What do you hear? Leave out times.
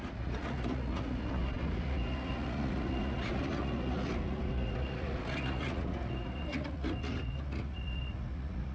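A Claas telehandler's diesel engine runs and revs as it loads horse manure into a manure spreader, with knocks as the bucket works and manure drops.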